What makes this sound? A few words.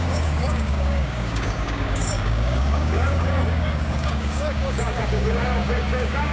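skidder engine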